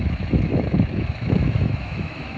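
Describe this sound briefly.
Volvo side-loader garbage truck's diesel engine running slowly as the truck creeps past and pulls up.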